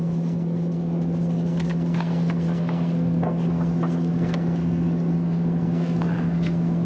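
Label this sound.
overhead projector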